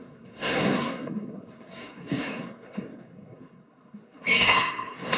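Window air conditioner's chassis being pulled out of its sheet-metal outer cabinet: a series of scraping rubs of metal on metal, with the loudest, a sharp squeak, a little past the middle.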